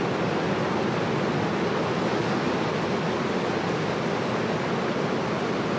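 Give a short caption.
Surf washing steadily over a rocky shore.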